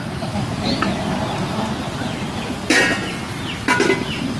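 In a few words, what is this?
rooster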